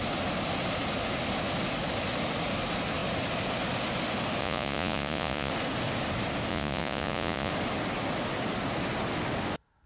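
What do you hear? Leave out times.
Waterfall rushing.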